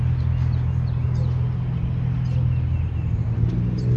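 A steady low machine hum, with faint, brief bird chirps scattered over it.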